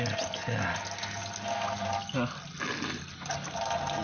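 Tap water running into a sink, with a man's short pained voice sounds over it as he reacts to a mouthful of cinnamon.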